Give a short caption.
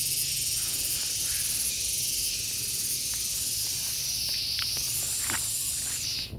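Gareng pung cicadas calling in a steady, high-pitched buzzing drone.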